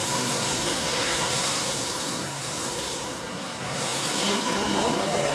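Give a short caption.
Stump grinder running hard as its cutter wheel grinds a date palm stump to chips.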